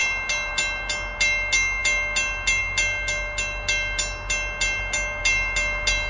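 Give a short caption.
Level-crossing bell ringing rapidly and steadily while an EMD F40PH-2D diesel locomotive, with its 16-cylinder two-stroke engine, runs past pulling passenger cars.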